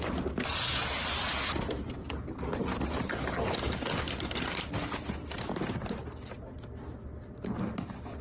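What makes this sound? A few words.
rustling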